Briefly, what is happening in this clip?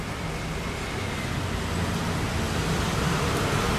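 Road traffic.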